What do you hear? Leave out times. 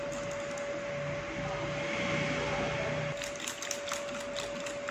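Wire whisk beating a creamy mixture in a glass bowl.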